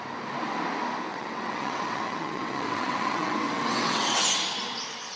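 Go-kart running on an indoor track: a steady motor and tyre noise with a faint steady tone, swelling and getting hissier about four seconds in.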